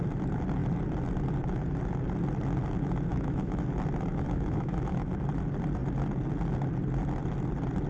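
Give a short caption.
Steady, loud wind rush over the microphone of a camera on a road bike riding at about 40 km/h, with rolling road noise underneath.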